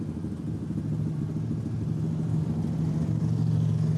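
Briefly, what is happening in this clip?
Motorcycle engines idling.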